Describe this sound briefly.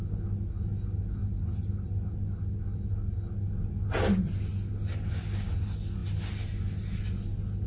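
A person eating, with faint chewing and mouth sounds over a steady low electrical hum.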